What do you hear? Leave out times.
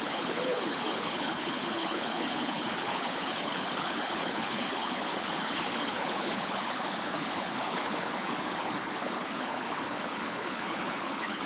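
Steady high-pitched insect trill, a rapid even pulsing, over a constant outdoor hiss.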